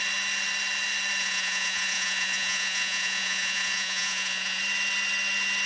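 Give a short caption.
Electric RC helicopter spooled up, its motor and drive gears making a steady whine of several high tones as the rotor head spins.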